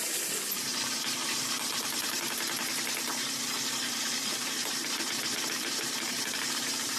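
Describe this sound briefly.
Kitchen knife chopping a red onion on an end-grain wooden chopping board in quick runs of rapid taps, over the steady sizzle of a pork leg deep-frying in oil.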